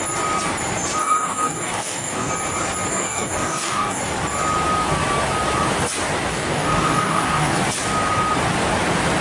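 Heavy truck running through a steep hairpin over a steady hiss of rain, with a reversing alarm beeping repeatedly at a high pitch until about eight and a half seconds in.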